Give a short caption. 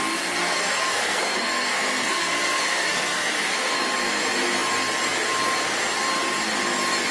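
Dyson V6 Absolute cordless stick vacuum switched on and running steadily, its main powerhead going over carpet: an even rush of air with a steady high whine.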